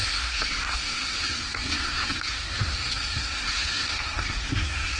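Skis sliding over groomed snow: a steady hiss broken by scattered small clicks and crunches, over a low rumble.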